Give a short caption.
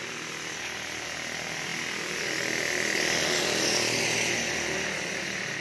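Motor traffic passing on a rain-wet road.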